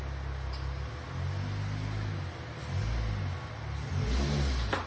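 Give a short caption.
2014 Ford Mustang's 3.7-litre V6 engine running at low revs under load as the car is driven up onto ramps.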